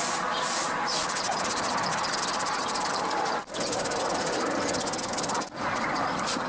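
Sponge rubbing back and forth over a carved hornbeam axe handle: a steady scratchy rubbing with fast fine ticks as it crosses the carved ridges, dropping out briefly twice.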